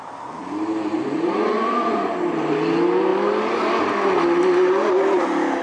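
Lamborghini Gallardo LP550-2's V10 breathing through an Fi Exhaust titanium valvetronic muffler, accelerating past. The note starts suddenly a moment in, then climbs and dips in pitch as it pulls through the revs, growing louder toward the end.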